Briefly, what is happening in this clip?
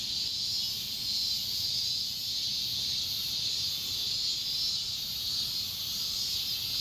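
Steady, high-pitched chorus of insects trilling without a break.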